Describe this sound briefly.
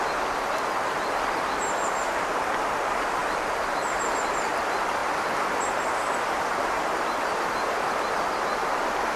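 Shallow mountain river running steadily over a stony bed, an even rushing sound, with small birds giving short, high chirps now and then.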